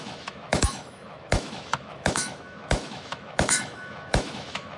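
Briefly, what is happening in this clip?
Gunshots.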